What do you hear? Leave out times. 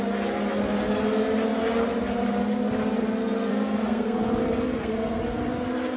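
A pack of SUPER GT race cars running one after another, their engines rising in pitch over and over as they accelerate up through the gears, several cars overlapping at once.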